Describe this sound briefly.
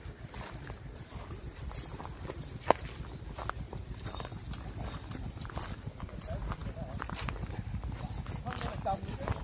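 Footsteps crunching and snapping on dry leaf litter and twigs as people push through brushy undergrowth.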